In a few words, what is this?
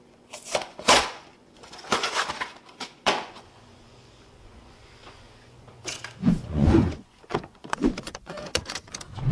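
household handling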